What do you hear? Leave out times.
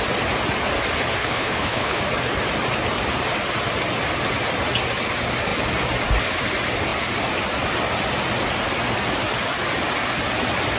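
Steady rainfall on trees, grass and a wet dirt road, an even hiss.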